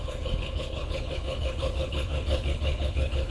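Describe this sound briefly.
Diesel engine of a narrow boat running steadily under way, a continuous low pulsing chug.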